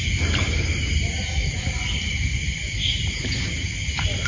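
Steady night chorus of crickets and other insects, several high tones held throughout, with a few faint ticks.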